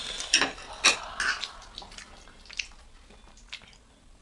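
Wet slurping and chewing of noodles close to the microphone, with a few sharp clicks of a fork against a plate, most of them in the first two seconds.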